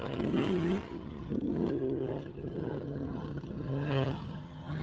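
Motocross bike engine revving as it rides, the pitch climbing and dropping several times as the throttle is opened and shut.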